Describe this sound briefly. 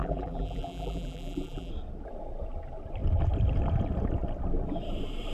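Scuba regulator breathing underwater.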